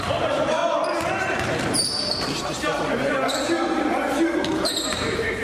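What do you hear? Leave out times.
A basketball bouncing on a gym floor as it is dribbled, with short high squeaks from sneakers on the court a few times. Players' voices echo through the hall.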